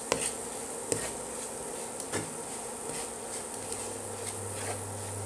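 Wooden spatula stirring and scraping crumbly mawa and coconut around a nonstick frying pan, with a few light taps of the spatula against the pan, over a faint steady buzzing hiss.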